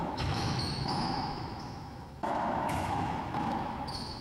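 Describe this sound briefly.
Racquetball rally.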